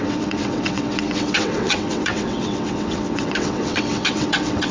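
A hand rubbing and patting a Jack Russell terrier's short fur, making irregular scratchy strokes a few times a second over a faint steady hum.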